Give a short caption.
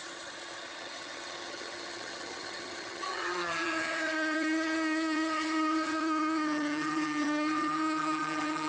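Electric router starting up and running.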